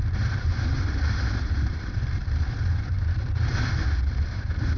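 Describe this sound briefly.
Yamaha Ténéré adventure motorcycle cruising at a steady road speed: a low, even engine rumble mixed with wind noise on the microphone.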